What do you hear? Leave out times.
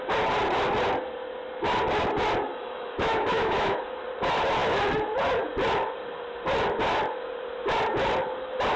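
A pit bull–boxer mix and a boxer barking and yelping at an upright vacuum cleaner, loud, fast and almost without a break. It is aggressive, agitated barking at the machine, which is not running.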